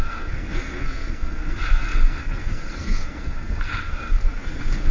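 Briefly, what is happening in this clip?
Wind buffeting the microphone and tyre rumble from a hybrid bicycle ridden at speed on a paved trail.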